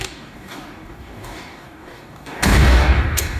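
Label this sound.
door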